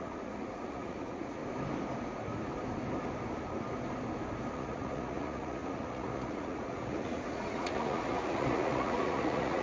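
A parasail boat's inboard engine idling steadily while it warms up, still cold at about 120 degrees with about 30 psi of oil pressure. It grows louder about one and a half seconds in and again near the end, and there is a faint click about seven and a half seconds in.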